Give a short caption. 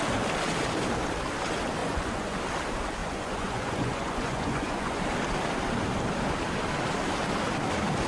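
Ocean surf.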